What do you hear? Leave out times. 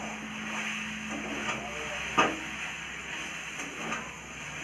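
Chowmein noodles sizzling in a kadhai as a spatula stirs and tosses them.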